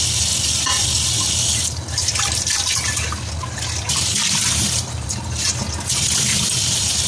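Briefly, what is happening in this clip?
Water splashing as a steel pot of soaking water is tipped out into a stainless steel sink.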